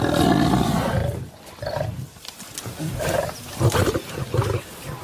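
Cape buffalo bellowing in distress while pinned down by lions and not yet killed, likely mixed with the lions' growls. One long call over the first second and a half, then a run of shorter calls.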